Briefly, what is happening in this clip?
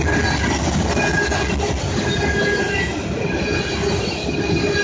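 Freight cars of a manifest train rolling past: a steady rumble of steel wheels on rail.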